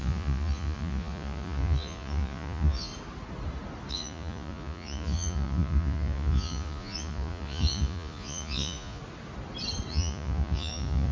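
Birds calling in short, repeated chirps, more and more often through the second half, over the low rumble of wind buffeting the microphone, which gusts up near the end.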